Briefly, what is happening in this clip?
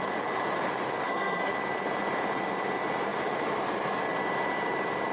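Aerospatiale Alouette II SA318C helicopter in cruise flight, heard from inside the cabin: a steady high whine from its Turbomeca Astazou turboshaft over a dense, even rush of rotor and airflow noise.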